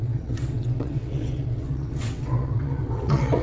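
A spoon spreading thick cream over a chocolate layer in a glass dish: a few faint, soft squishing and scraping strokes over a low steady hum.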